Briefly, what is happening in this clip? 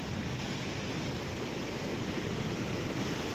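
Muddy floodwater rushing past in a fast, churning torrent: a loud, steady rush of water.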